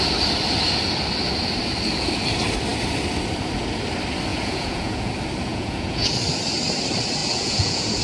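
Steady sea surf and wind rushing on the microphone, with a constant high hiss over it; the sound shifts abruptly about five and a half seconds in.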